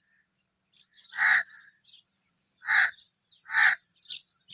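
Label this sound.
crow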